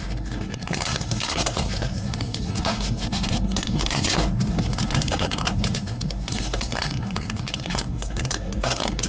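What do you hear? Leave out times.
Foil trading-card pack wrapper crinkling and being torn open by hand, with many small irregular crackles as the foil is pinched, ripped and handled.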